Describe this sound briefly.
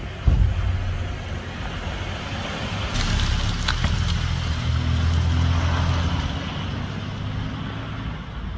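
Cupra Ateca's 2.0 TSI turbocharged four-cylinder engine and exhaust as the SUV drives past on the street.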